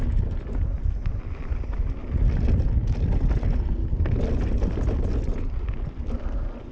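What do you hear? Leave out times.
Specialized Stumpjumper mountain bike riding a dirt trail: wind buffeting the microphone over the rumble of the tyres, with scattered clicks and knocks from the bike rattling over the ground.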